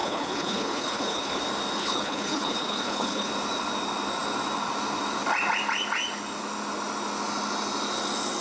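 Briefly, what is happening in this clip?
Radio-controlled model tipper truck driving, with a steady drone and a thin high whine over hall noise.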